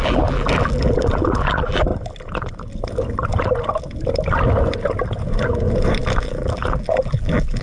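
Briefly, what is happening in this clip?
Underwater water noise from a camera on a swimming spearfisher: a steady low rush and sloshing of water, crowded with many small clicks and crackles.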